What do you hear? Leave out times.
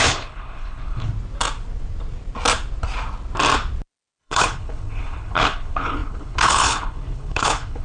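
Small Meccano metal parts (strips, brackets, nuts and bolts.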